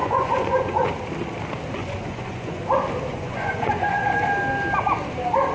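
A rooster crowing: short calls near the start and near the end, and a longer crow with a held note in the middle.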